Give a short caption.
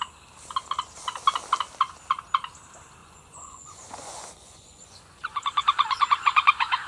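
An animal calling in three bouts of rapid, evenly pulsed notes.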